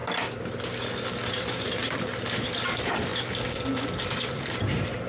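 Small metal screws and bolts clinking and a plastic bag crinkling as hands pick through a bag of hardware, in a run of light irregular clicks, with a dull knock near the end.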